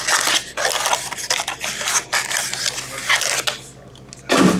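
Cardboard trading-card box opened by hand and its paper-wrapped card packs pulled out: a run of papery rustles and scrapes, a short pause, then one louder rustle near the end.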